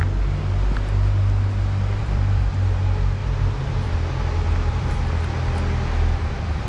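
Steady, loud low rumble of machinery running in a workshop hangar.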